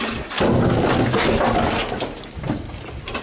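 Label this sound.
wood debris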